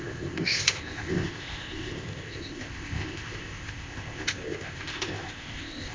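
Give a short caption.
Domestic pigeons cooing, a run of short, repeated low coos.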